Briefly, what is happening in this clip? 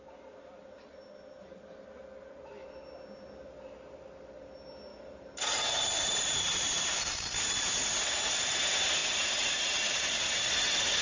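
Servo-tracking circular cutting saw of a square-pipe roll forming line cutting off a length of the welded steel square tube.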